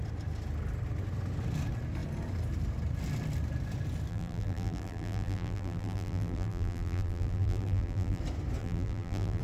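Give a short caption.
Cab noise of the Mercedes-Benz MB180 diesel motorhome on the move: a loud, steady engine and road rumble with scattered knocks and rattles.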